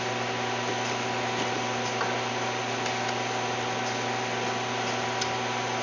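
A steady machine hum with several fixed tones, over faint light clicks and ticks from hands working a plastic quick-release tool on a heater-core hose fitting.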